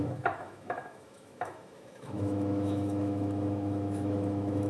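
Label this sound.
hum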